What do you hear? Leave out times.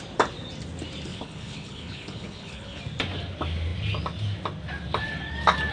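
Chickens clucking faintly with a few short calls, over scattered clicks and light scrapes of a hand mixing mustard-flower batter in a steel plate.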